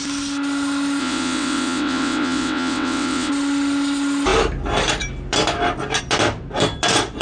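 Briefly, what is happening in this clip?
Sandblast cabinet in use: the blast gun hisses steadily for most of the time over a steady low hum, breaking off briefly a few times, as rust is blasted off steel brackets.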